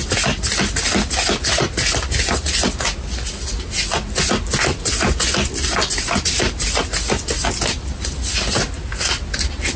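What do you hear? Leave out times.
A tarot deck being shuffled by hand.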